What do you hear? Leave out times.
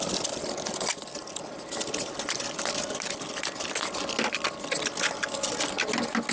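Shovel digging and scraping into soil, with dirt pattering into a plastic five-gallon bucket.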